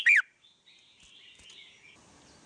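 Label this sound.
bulbul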